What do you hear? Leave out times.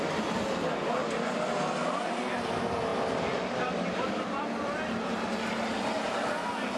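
Several stockcar engines running hard together, their pitches rising and falling as the cars race round the dirt oval.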